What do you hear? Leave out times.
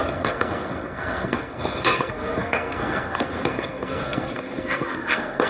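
A metal spoon stirring a thick spice paste in a glass bowl.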